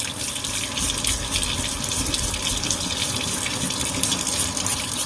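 Kitchen tap running steadily into a stainless steel sink, the stream splashing over a small nitro engine block that is being scrubbed with a toothbrush under it.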